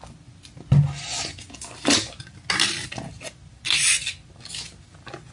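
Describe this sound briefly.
Packaging being torn and handled by hand: intermittent rustles, tears and light knocks with quiet gaps between them, along with occasional clinks of dishes or utensils.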